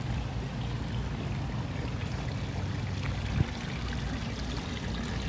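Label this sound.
running water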